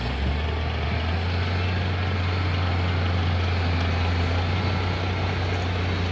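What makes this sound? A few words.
wheel loader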